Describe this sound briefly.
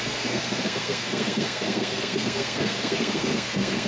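Strawberry-rhubarb fruit mixture bubbling softly and steadily in a stockpot on the stove, with a faint tick or two.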